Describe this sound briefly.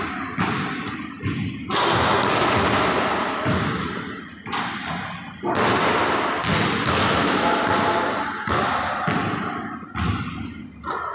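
Basketball bouncing and being dribbled on a hardwood gym floor: a run of sharp thuds at irregular spacing, each ringing out in the echo of the large hall.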